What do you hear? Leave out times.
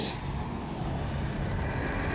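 Electric motor of a KTM Freeride E-XC enduro bike whining as the bike pulls away and gathers speed.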